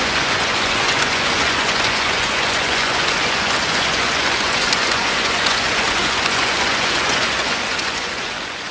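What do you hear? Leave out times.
A steady hiss with scattered faint ticks.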